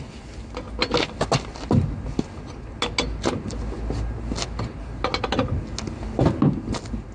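Irregular metal clinks and knocks from a car jack and its handle being handled at the wheel of a car, with one louder knock about two thirds of the way in.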